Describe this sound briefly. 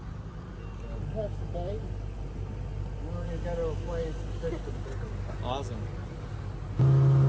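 A boat's outboard motor: a low rumble at slow harbor speed.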